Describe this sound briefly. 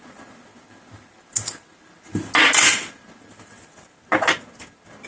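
Electric scooter disc brake caliper and pad being handled and fitted by hand: irregular clicks and short scrapes of small parts knocking together.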